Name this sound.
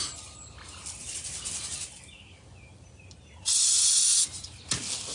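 aerosol can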